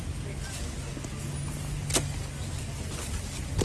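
Sea cadets' boots stepping on paving as they march into position, with two sharp steps, about two seconds in and near the end, over a steady low rumble.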